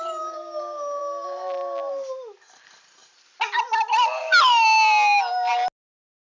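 Pug howling: a long, slowly falling howl, then after a short pause a second howl that rises and then falls away, in reply to the owner's questions.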